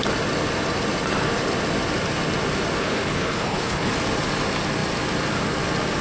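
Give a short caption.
Steady low hiss with scattered light clicks.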